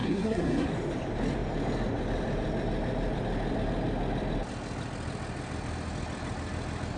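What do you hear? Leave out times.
Heavy diesel engine running steadily.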